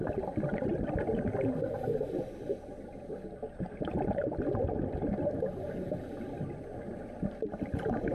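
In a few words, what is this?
scuba bubbles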